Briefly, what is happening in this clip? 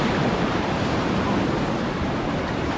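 Whitewater rapids rushing steadily around an inflatable kayak running a river at high flow (about 2050 CFS), with water splashing at the bow. Wind buffets the microphone.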